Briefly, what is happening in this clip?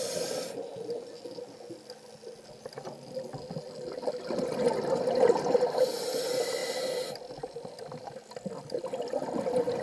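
Scuba diver breathing through a regulator underwater.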